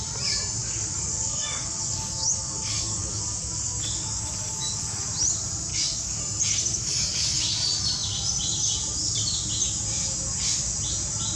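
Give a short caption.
Outdoor ambience of many short, high bird chirps scattered throughout, over a steady high insect buzz.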